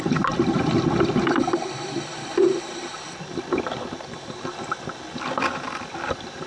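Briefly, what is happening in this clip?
A scuba diver's breathing heard underwater through a regulator.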